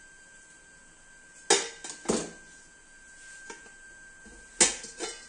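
Kitchen utensils and cookware knocking together: four sharp clinks and clatters, two about two seconds in and two near the end. A faint, steady high whine runs underneath.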